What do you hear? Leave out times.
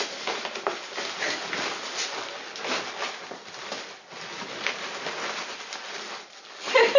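Packaging rustling and crinkling as gift items are unwrapped and handled, in many short irregular bursts.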